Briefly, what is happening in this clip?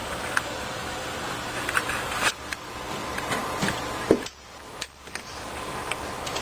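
Scattered light clicks and taps over a steady background hum and hiss.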